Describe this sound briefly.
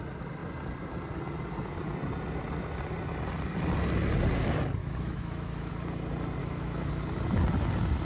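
A vehicle's engine running steadily on the move, over a haze of road and wind noise.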